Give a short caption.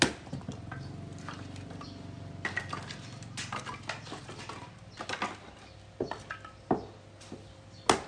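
Hatchet chopping and splitting white oak smoke wood into small pieces.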